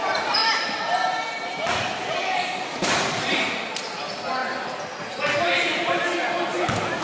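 A basketball bouncing a few times on a hardwood gym floor, each thud echoing in the hall, over steady chatter from spectators and players.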